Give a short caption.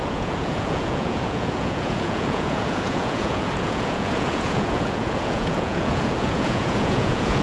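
Whitewater rapids rushing and splashing around a kayak running them.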